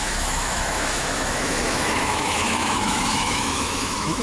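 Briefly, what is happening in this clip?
A vehicle passing on a wet road.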